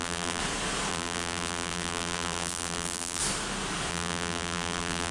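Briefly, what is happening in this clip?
Loud, steady ship engine-room machinery noise: a constant low hum under a broad roar from the large marine diesel plant.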